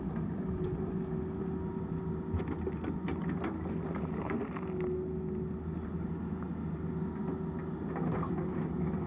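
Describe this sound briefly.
Tata Hitachi excavator's diesel engine running steadily under load, with a hydraulic whine that comes and goes as the arm works. The steel bucket scrapes and knocks against rock.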